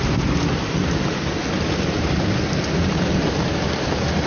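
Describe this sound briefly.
Steady heavy rain falling.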